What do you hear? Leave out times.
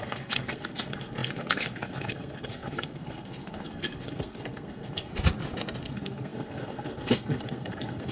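Pot of pork soup boiling.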